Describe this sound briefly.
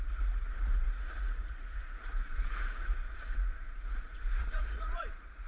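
River water rushing and splashing around an inflatable raft as it is paddled through small rapids, with a low wind rumble on the microphone.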